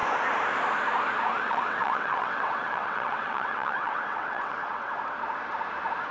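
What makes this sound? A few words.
fire engine siren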